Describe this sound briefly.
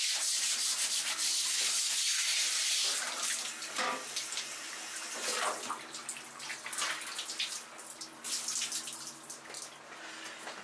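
Stiff brush scrubbing a wet plastic cutting board with water running.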